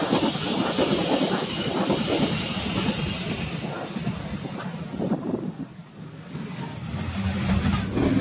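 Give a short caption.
A train hauled by a CC 206 diesel-electric locomotive passing at speed, its wheels clattering on the rails in a dense rushing noise.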